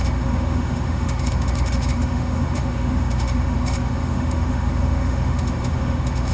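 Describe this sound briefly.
A steady low rumble with a constant hum, with irregular bits of faint high crackle scattered through it.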